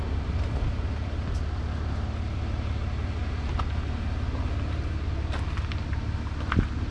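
Claas Arion 650's 6.8-litre six-cylinder diesel engine idling steadily. There are a few faint clicks, and a sharper knock about six and a half seconds in.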